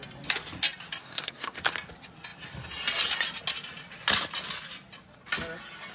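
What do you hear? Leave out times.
Irregular sharp metal clinks and knocks of tandoor bakers' rods, hooks and scrapers striking and scraping the ovens.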